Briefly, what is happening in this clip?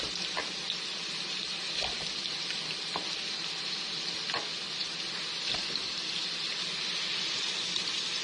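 Crinkle-cut carrot and potato slices sizzling in hot oil in a frying pan as they brown, with scattered pops and clicks as pieces are dropped in and the oil spits.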